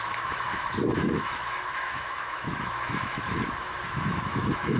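Kubota M6040SU tractor's diesel engine running steadily under load as it pulls a disc plough through the soil, with irregular low rumbling surges.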